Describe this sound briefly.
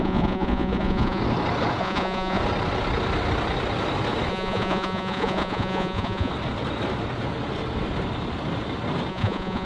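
Armored military trucks running and rolling past, with the engine pitch rising and falling.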